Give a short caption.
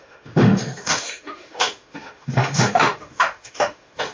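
A hockey card box being opened and its packs handled: an irregular run of short crackles, rustles and taps from cardboard and foil wrappers.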